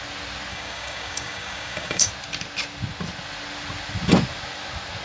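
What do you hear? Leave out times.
Metal parts of a stand fan motor.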